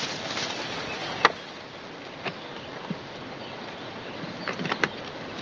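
A plastic bag and a plastic water bottle being handled: rustling, then a few sharp clicks and crackles, over a steady background hiss.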